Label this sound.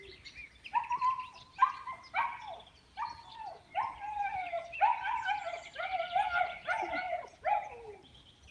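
puppy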